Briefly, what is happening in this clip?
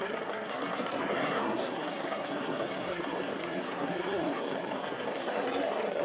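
A vehicle engine idling steadily.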